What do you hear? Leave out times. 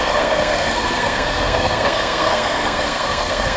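Kawasaki X2 stand-up jet ski's two-stroke engine running under throttle while it carves through the water, its pitch rising and falling with the throttle, mixed with a steady rush of spray and water noise.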